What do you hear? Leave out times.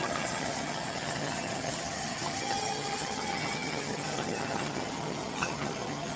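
Narrow-gauge open passenger wagons rolling past on the track, wheels clattering and clicking over the rails.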